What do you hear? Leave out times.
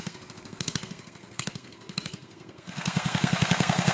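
Single-cylinder Briggs & Stratton 8 HP flathead engine on a mini bike being ridden, its note rising and falling in loudness as the bike comes up the road.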